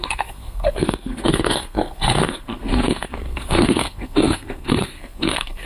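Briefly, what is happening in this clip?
Hard ice coated in matcha powder being bitten and chewed close to the microphone.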